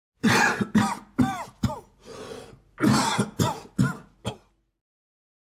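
A man coughing in two fits of four coughs each, with a breath drawn in between them. In each fit the first cough is the loudest and the rest get weaker.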